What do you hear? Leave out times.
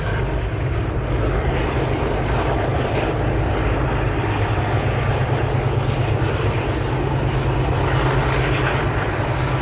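Two ALCO diesel-electric locomotives, a NSW 44 class and a 45 class, running under power with a deep, steady engine drone.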